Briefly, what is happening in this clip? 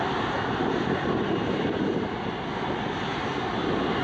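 Airbus A330-300 freighter's twin jet engines running at taxi power as it rolls onto the runway: a steady rushing roar with thin, high steady whine tones over it.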